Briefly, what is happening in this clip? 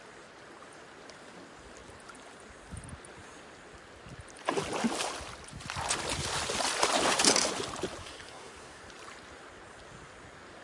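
Steady rush of a shallow river, broken by loud bouts of splashing as a large trout is wrestled and grabbed by hand in the water.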